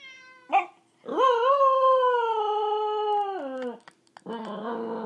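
A Welsh corgi howling: one long howl starting about half a second in that holds its pitch and drops at the end, then a second, lower howl near the end, set off by the meows of a phone's cat piano app.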